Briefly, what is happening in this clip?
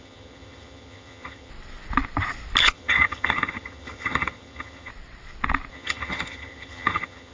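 Footsteps and rustling through snow-covered brush and twigs, irregular and uneven.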